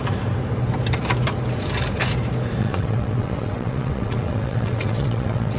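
Small scissors snipping a folded book page, a scatter of short snips and paper rustles over a steady low hum.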